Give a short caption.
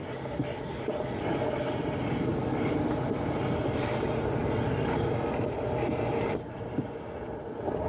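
Motorodillo (motorized rail car) running along the railway track.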